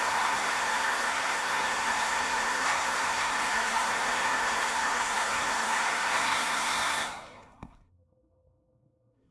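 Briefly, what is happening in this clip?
Handheld hair dryer running loud and steady: a rush of air with a constant hum and a high whine on top.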